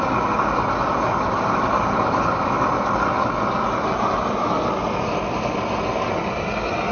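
A 500,000 BTU propane weed-burner torch blasting into a fire-brick forge, burning with a loud, steady rush of flame.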